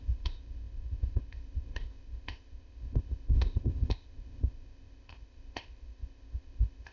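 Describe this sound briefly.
Small hammer tapping a new pinion seal into the pinion bearing housing of a Ford 9-inch differential.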